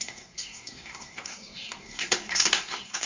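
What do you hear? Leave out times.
Dog eating dry kibble from a metal bowl.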